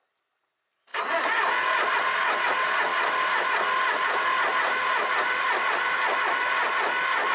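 Supercharged Cummins diesel engine being cranked on its starter, cutting in suddenly about a second in and turning over steadily with regular beats, to draw fuel through and bleed a newly fitted injection pump.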